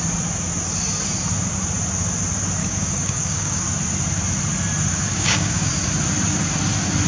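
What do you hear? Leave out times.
Steady outdoor background noise: a low rumble under a constant high hiss.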